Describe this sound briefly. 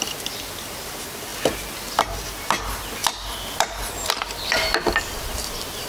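Birds chirping faintly.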